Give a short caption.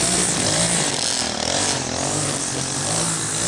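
Gas string trimmer engine running at working speed.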